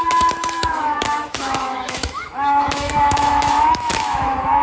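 Fireworks going off: many sharp cracks and bangs in quick, irregular succession, over a sustained, slowly wavering pitched tone in the background.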